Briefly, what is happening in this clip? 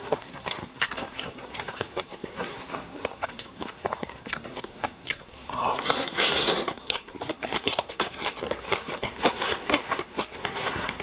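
Close-miked wet squelching and scraping of yeolmu bibimbap being mixed with a spoon in a stainless steel bowl.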